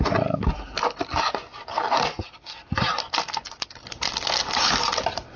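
A cardboard trading-card hanger box being torn and pried open by hand: a run of tearing, scraping and clicking noises, with a thicker stretch of rustling near the end as the wrapped pack inside is worked loose.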